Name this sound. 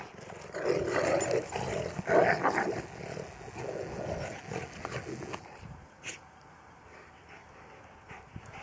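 dog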